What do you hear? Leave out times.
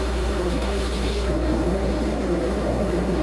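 Bandsaw running steadily with a hum and a few steady tones, its blade cutting through a dried banksia seed pod lengthwise.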